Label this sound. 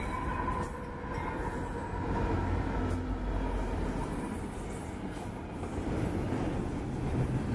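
freight train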